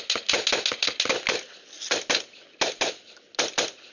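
Close-range rifle fire: a fast string of single shots, about six a second, then three quick pairs of shots. The firing stops shortly before the end.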